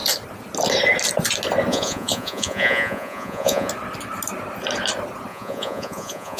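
Plastic card sleeves crinkling and rustling in the fingers as photocards are slid into them, with a scatter of faint, irregular small clicks.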